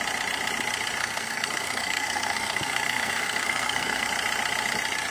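Suzuki Swift Dzire engine idling steadily, heard close up in the engine bay, with a steady high whine running through it. The AC is switched on but the compressor is not engaging.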